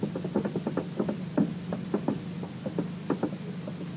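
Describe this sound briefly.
Clogs striking a wooden board in solo clog-dance barge steps.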